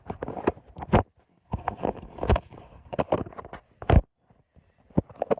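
Handling noise from a phone held in the hand and repositioned: a string of sharp knocks and taps with rustling against the microphone, with brief pauses around one and a half and four and a half seconds in.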